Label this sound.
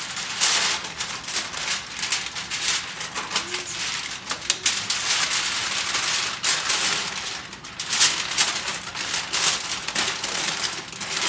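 aluminium foil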